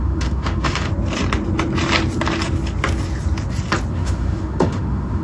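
12-volt oil extractor pump pulling engine oil up a thin tube from the engine's suction port: a low steady hum with scattered small clicks and ticks as the oil is drawn through.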